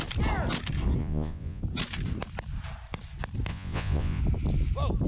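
Shotgun shots: a string of about ten sharp cracks, bunched in quick succession between about one and a half and three and a half seconds in.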